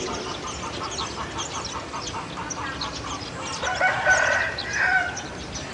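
A rooster crowing once, about four seconds in, over small birds chirping throughout.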